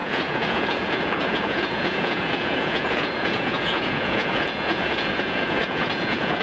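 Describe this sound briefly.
Freight train of railway tank cars rolling past at speed across a bridge, the wheels clattering over the rail joints in a steady, rapid clickety-clack.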